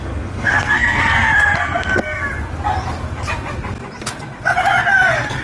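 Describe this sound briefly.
Roosters crowing, about five drawn-out crows one after another.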